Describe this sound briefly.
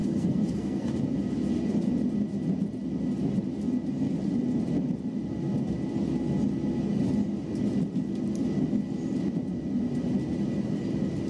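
Interior running noise of an Auckland AM class electric multiple unit train under way: a steady, loud rumble of wheels on the rails with a thin, steady high tone over it.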